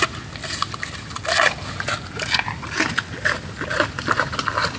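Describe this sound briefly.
A pig chewing a fallen apple: quiet, repeated crunching and smacking of the jaws.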